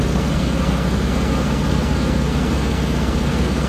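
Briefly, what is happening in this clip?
1954 Volkswagen Beetle's air-cooled flat-four engine on a cold start, heard from inside the cabin: a single click.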